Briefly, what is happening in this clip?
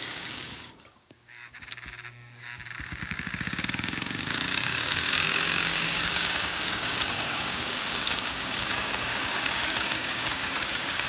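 Model freight train rolling past close by, its wheels making a steady rolling clatter on the track.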